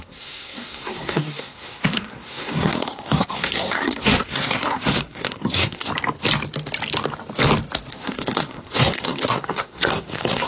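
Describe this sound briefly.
Slime squeezed and pressed by hand: dense runs of sticky crackling and popping clicks.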